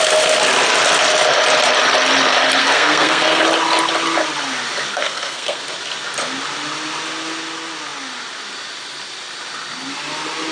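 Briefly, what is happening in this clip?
A VAVA and a Ninja countertop blender crushing ice side by side on their crush settings. Ice rattles and cracks against the plastic jars over the loud whir of the motors, and the noise falls away as the ice breaks down.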